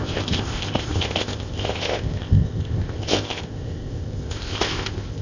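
Plastic wrappers of Oreo cookie packages crinkling and crackling irregularly as a hand handles them.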